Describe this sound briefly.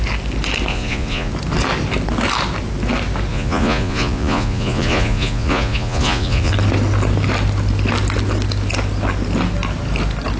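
Crunching and chewing of a fried, breadcrumb-coated mozzarella cheese corn dog.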